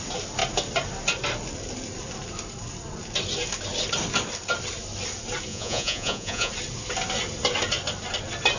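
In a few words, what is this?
wok spatula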